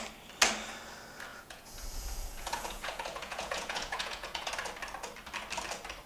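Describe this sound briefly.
Typing on a computer keyboard in quick runs of key clicks broken by short pauses.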